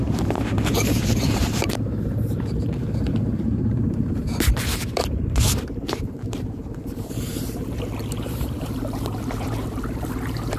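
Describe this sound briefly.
A sailboat's engine runs at a steady motoring drone.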